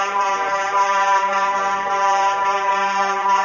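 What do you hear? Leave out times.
Fire truck's air horn blasting almost without a break over a wailing siren that winds up and slowly falls away, again and again.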